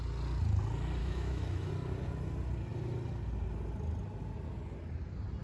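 A car driving slowly past at close range, its engine a low steady rumble.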